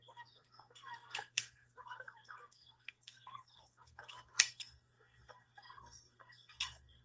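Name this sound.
utility knife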